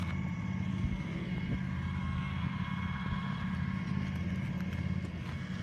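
A vehicle engine idling steadily, a constant low rumble with a thin steady tone above it.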